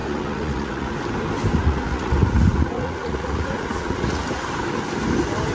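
Busy shop ambience: indistinct background voices over a steady low rumble, which swells louder for about a second around one and a half to two and a half seconds in.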